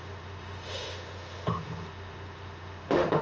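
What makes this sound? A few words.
pouring liquid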